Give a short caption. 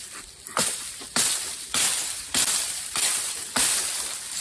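A hatchet chopping into leafy branches, about ten sharp blows.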